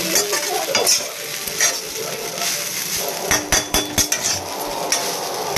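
Poha sizzling in a kadhai while it is stirred and scraped with a slotted metal spoon. About three and a half seconds in comes a quick run of sharp metallic clinks that ring briefly, with a couple more near the end.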